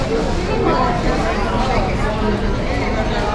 “Outdoor market in the square at the time of covid19” Soundwalk
Chapter LIV of Ascolto il tuo cuore, città. I listen to your heart, city.
Thursday April 23rd 2020. Shopping in the open air square market at Piazza Madama Cristina, district of San Salvario, Turin, fifty four days after emergency disposition due to the epidemic of COVID19.
Start at 11:27 a.m., end at h. 11:59 a.m. duration of recording 22’10”
The entire path is associated with a synchronized GPS track recorded in the (kml, gpx, kmz) files downloadable here:
Piemonte, Italia, 23 April 2020, ~11:00